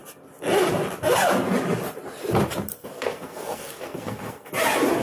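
Zipper of a soft fabric suitcase being pulled open, in uneven runs, with a knock partway through as the case is handled.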